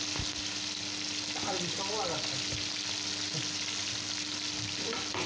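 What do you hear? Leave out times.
Pieces of fish deep-frying in hot oil in a pan.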